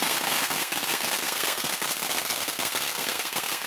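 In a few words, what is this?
firecrackers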